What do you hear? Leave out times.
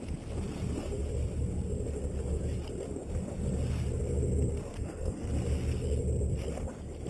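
Wind rumbling on the microphone in gusts, over sea water splashing and rushing against the side of a boat.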